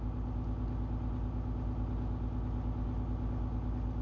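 Volvo VNL semi truck's diesel engine running steadily during a computer-commanded DPF regeneration, in the crystal sublimation stage that burns off crystallised deposits. A low rumble with a steady hum that doesn't change.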